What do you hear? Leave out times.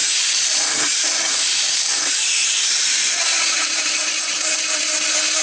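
Angle grinder with an abrasive disc grinding rust off a steel grass-cutting knife blade, running steadily with a high whine as the disc bites the metal.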